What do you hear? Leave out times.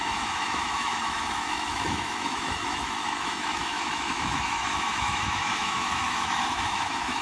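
Circular saw bench running steadily as branches are fed through and cut into firewood lengths.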